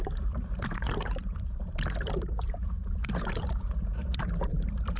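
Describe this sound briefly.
Wind and water rushing past a windsurf rig planing at speed.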